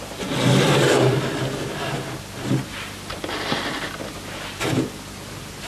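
Hands handling a plastic Rainbow Loom and its rubber bands: a rustling scrape about half a second in, then a few softer rubbing and scraping sounds.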